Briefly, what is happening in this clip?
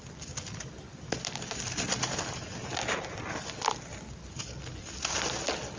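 Dry red dirt chunks crumbled and rubbed by hand in a plastic basin: a gritty, sandy rustle that rises and falls as the hands work, with a few sharp cracks as lumps break.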